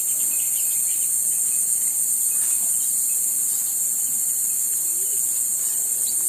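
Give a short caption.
Steady, high-pitched chorus of night insects such as crickets.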